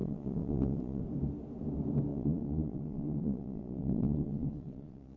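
Rolling thunder: a low, continuous rumble that slowly dies away, fading noticeably near the end, with a few faint ticks.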